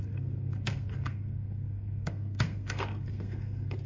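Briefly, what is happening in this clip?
Sharp, scattered clicks of a punch-down tool seating Cat5e wires into the insulation-displacement terminals of a network socket.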